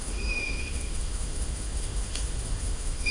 Winkel, Kleinzerlang, Deutschland - night ambience, crickets, owls, a donkey
village Kleinzerlang, night ambience, owl calls (Asio otus), unreal scream of a donkey at 1:20, an unidentified animal strolling in the grass nearby, could be a raccoon or badger... and some digesting sounds of the recordist... noisy recording, slightly surpressed in audacity
(Sony PCM D50, Primo EM172)